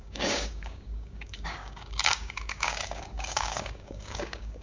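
Crisp pani puri shells crunching between the teeth and being chewed close to the microphone, with about four loud crunches.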